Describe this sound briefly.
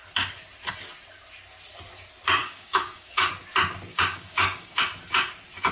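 Kitchen knife slicing tomato into strips on a wooden cutting board: one chop.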